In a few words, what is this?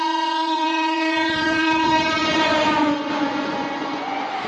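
train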